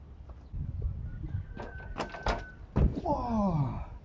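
Running footsteps on grass and take-off, then a heavy thump as a person lands a long front flip on a mattress about three seconds in, followed at once by a short cry falling in pitch. The landing is a rough one, not a smooth landing.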